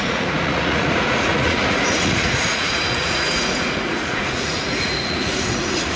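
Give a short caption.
Class 232 'Ludmilla' diesel locomotive running, its 16-cylinder Kolomna diesel engine and wheels on the rails heard together.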